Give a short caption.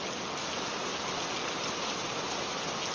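Steady rain falling: an even hiss of countless drops with small individual patters scattered through it, holding the same level throughout.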